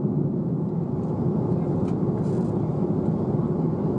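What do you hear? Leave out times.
Airbus A330-300 cabin noise in flight: a steady, loud low rush of engines and airflow, with faint small clicks over it.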